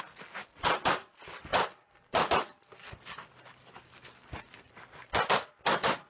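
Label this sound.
pistol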